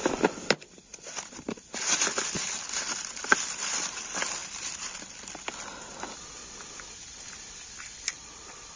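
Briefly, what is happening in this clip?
Spiced onion-tomato masala sizzling in a steel pan over a small camping gas stove, with a spoon scraping and stirring against the pan.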